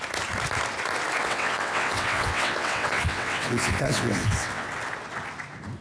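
Audience applauding at the close of a talk: dense clapping that tapers off near the end, with a few words spoken under it about two-thirds of the way through.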